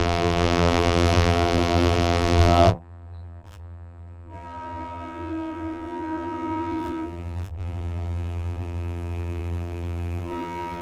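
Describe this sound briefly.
Indian Railways passenger train running.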